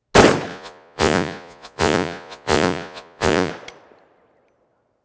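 CMMG Mutant Anvil semi-automatic rifle in .458 SOCOM firing five shots in quick succession, about one every three-quarters of a second, each a sharp blast that dies away over about half a second. A faint click follows each of the first four shots.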